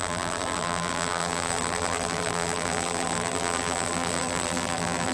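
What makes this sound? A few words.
freight train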